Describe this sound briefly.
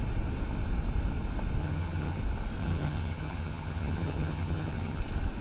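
Honda Ruckus scooter riding steadily at about 20 mph on a gravel road: its small four-stroke engine runs under a heavy buffeting of wind on the microphone, with the rumble of tyres on gravel.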